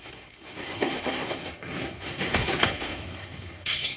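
Plastic wrapping crinkling and rustling as a parcel is pulled open by hand. About three and a half seconds in comes one loud, sharp metallic clatter as a steel dao (machete) is laid down on the tiled floor.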